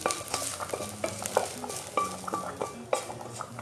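Metal spoon scraping and tapping sautéed garlic and onion out of a metal pan into a pot of beans: a run of quick metal-on-metal scrapes and clinks, some with a short ring.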